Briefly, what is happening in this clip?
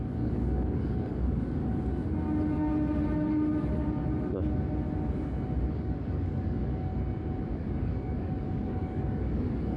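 Steady low machine hum with a faint high whine.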